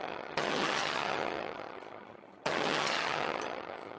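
Two gunshots about two seconds apart, one about half a second in and one near the three-second mark, each sharp crack followed by a long fading tail.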